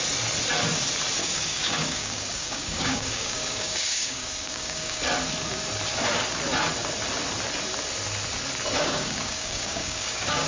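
Steam hissing steadily from the small DSB F 441 steam tank locomotive standing still, with about ten short sharp bursts at irregular gaps of one to two seconds.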